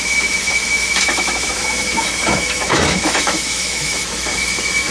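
Handling noises and small clicks from parts inside the open back of a hemodialysis machine, with one loud clunk about three seconds in, over a steady high-pitched whine.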